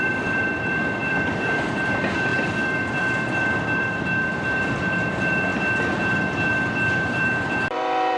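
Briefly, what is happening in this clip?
Double-stack intermodal freight train rolling past.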